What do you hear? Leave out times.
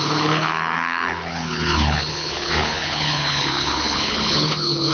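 Align T-Rex 600E electric RC helicopter flying aerobatics: its rotor noise and high motor whine keep rising and falling in pitch as it swoops and passes overhead.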